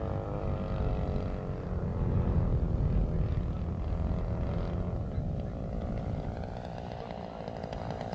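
Engine of a Piper PA-20 Pacer running steadily as it flies overhead and turns, its note getting stronger again near the end as it comes back toward the field.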